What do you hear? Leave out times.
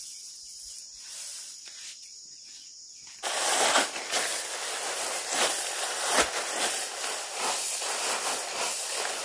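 Bare feet treading and rubbing dry rice panicles on a plastic tarp to thresh the grain.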